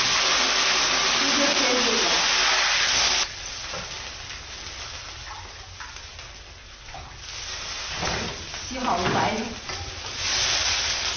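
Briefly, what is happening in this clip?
Food sizzling in a large wok as Napa cabbage is added to stewing fish.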